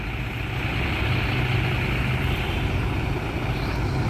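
Intercity coach diesel engines idling at close range: a steady low hum with an even hiss over it.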